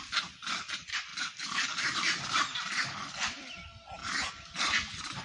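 Monkeys giving a rapid, irregular string of short calls, several a second, as they squabble in a troop.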